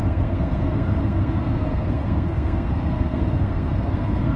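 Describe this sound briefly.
Steady cabin noise inside an Airbus A350-900 on final approach with the landing gear down: its Rolls-Royce Trent XWB engines and the rushing airflow make a deep, even rumble with a few steady hum tones.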